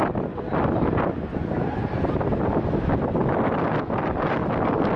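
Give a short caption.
Wind buffeting a handheld camera's microphone outdoors: a loud, uneven noise that swells and dips in gusts.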